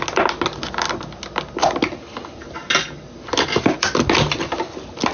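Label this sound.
plastic bag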